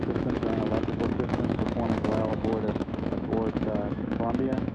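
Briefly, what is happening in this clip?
Space Shuttle launch heard from the ground: a deep, continuous rumble from the solid rocket boosters and main engines, with a dense sharp crackling.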